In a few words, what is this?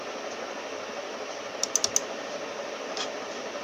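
computer keyboard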